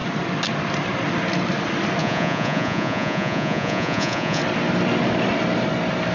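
Steady outdoor background noise with a faint steady hum through the middle, and a single sharp click about half a second in.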